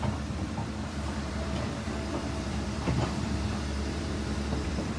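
An engine running steadily with a low drone.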